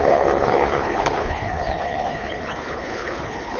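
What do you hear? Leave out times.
Aircraft engines running: a steady high whine over a many-toned droning hum that swells, dips and swells again. Faint bird chirps come through now and then.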